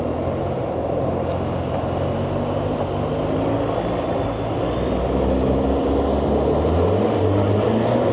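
300–400 hp turbo diesel longtail boat engine running hard under way, with a thin high whine that climbs steadily in pitch; the engine note rises and gets a little louder in the last few seconds as the boat speeds up.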